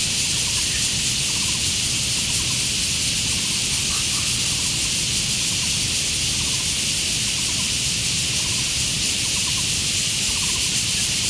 玉長公路, Changbin Township - Cicadas and Frogs
Cicadas sound, Frogs sound, Birds singing, Near Highway Tunnel
Zoom H2n MS+XY